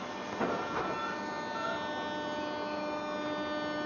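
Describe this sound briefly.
JR 201 series electric train standing at the platform.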